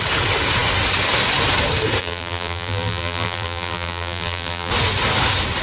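Thin plastic bag crinkling and rustling as it is pulled over the hair and tied around the head.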